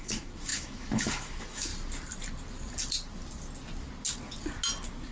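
Wet eating sounds of people eating rice and chicken curry by hand: chewing and lip smacks, with about six short, sharp smacks at irregular intervals.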